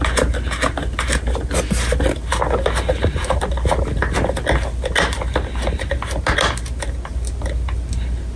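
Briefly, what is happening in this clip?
A small screw being turned by hand with a screwdriver into a wooden cigar box: faint, irregular creaks and clicks of the screw and driver.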